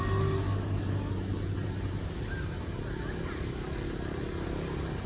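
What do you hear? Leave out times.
Small steam locomotive running slowly along the track, a steady mechanical sound with a rapid pulsing beat.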